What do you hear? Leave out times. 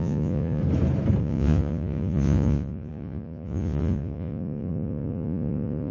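MAZ-103 city bus engine running steadily, heard from inside the passenger cabin.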